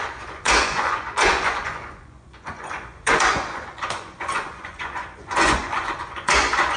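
Newly installed deadbolt being thrown and retracted by its thumbturn: a series of sharp metallic clacks, about seven in all, as the bolt shoots out and snaps back. The lock is being tested to see that the bolt extends freely.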